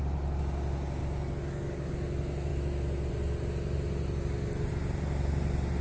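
The ferry's small MWM diesel engine, which pulls the river ferry, running steadily with a constant low hum.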